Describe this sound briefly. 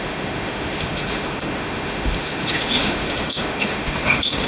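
Metal via ferrata carabiners on climbing lanyards clinking against each other and the steel safety cable.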